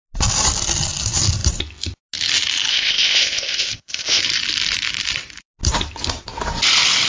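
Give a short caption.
A string of separate food-preparation sounds in short cuts, with brief silences between them, mostly hissing, pouring-type noise.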